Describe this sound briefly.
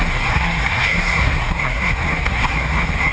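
Wind buffeting a bumper-mounted camera at track speed, with steady tyre and road roar; the Subaru WRX STi's turbocharged flat-four is only faintly heard underneath.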